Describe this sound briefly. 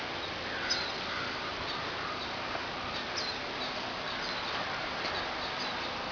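Outdoor ambience: a steady background hiss with scattered faint bird calls and faint distant voices. A low steady hum runs underneath.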